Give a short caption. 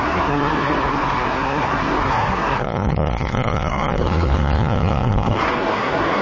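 Top Fuel dragster heard from inside the cockpit: a loud, unbroken mix of engine and rushing air.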